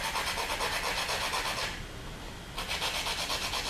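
Orange peel being zested on a microplane grater: a rapid run of rasping back-and-forth strokes, pausing briefly about halfway through, then starting again.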